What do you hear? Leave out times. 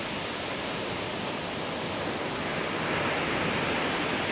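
Ocean surf breaking on a sandy beach.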